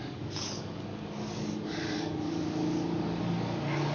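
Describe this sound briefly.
A person sniffing and breathing in sharp hissing gusts through the mouth, in pain from the chili heat of extra-spicy noodles.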